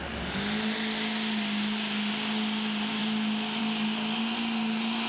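Diesel pickup truck engine running hard under load as it drags a pulling sled, holding one steady note that creeps slightly up in pitch.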